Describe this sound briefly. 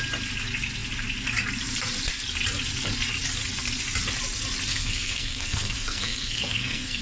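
Whole garlic cloves sizzling in hot oil in a wok, with light spatula scrapes.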